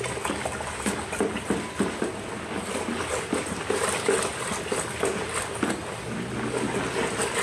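A plastic stick stirring a thick carbopol-and-water mixture in a plastic bucket: irregular sloshing with knocks of the stick against the bucket, as the mixture is worked to dissolve the remaining carbopol clumps.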